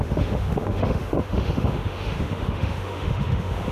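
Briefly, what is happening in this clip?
Wind buffeting the microphone, a loud gusty rumble.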